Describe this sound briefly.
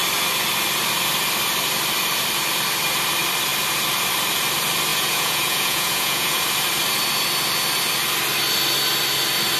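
Ninja Professional 1500-watt countertop blender puréeing tomatoes, chiles, garlic and water into salsa. After a few clicks and knocks as the jar is handled.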